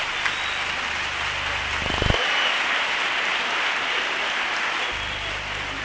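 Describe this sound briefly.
Theatre audience applauding: dense, even clapping that keeps going.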